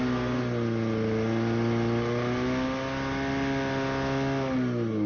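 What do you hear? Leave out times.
Portable fire pump's engine running hard at high revs, held steady while it drives water through the attack hoses.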